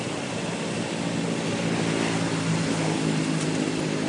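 A motor engine drones steadily, a little louder in the middle.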